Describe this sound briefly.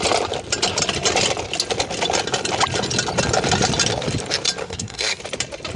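Mountain bike clattering and rattling as it rolls over a rough dirt trail, with a dense stream of rapid clicks and knocks from the bike jolting on the ground.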